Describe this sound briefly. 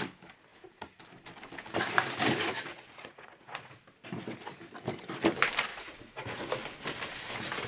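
Cardboard box being opened, its lid lifted off, and sheets of paper rustling and being shuffled, with a few sharp knocks.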